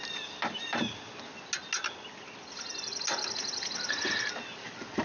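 Scattered sharp clicks and knocks of the serpentine belt being worked back over the engine's pulleys by hand, the loudest about three seconds in. Just before it, a bird trills briefly in the background.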